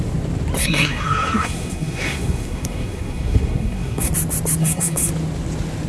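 A long-haired tabby-and-white stray cat meows once about half a second in, a short call under a second long. A quick run of about seven scratchy rustles follows a little past the middle.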